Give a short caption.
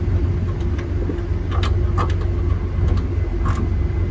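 A vehicle engine idling steadily, with scattered short metallic clicks as a truck's spring brake chamber is worked with its release bolt to let off the brakes.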